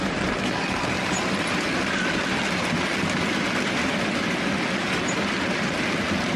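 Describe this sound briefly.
Model trains running on a layout: a steady rattle and clatter of small wheels on the track with the whirr of the motors, as a rake of tank wagons runs past close by.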